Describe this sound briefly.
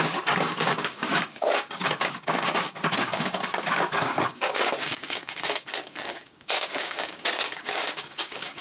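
Cardboard packaging being torn open and rummaged through, with irregular rustles and tearing, and sharp clicks and knocks as small plastic wardrobe fittings are set down on the floor and pushed into the frame.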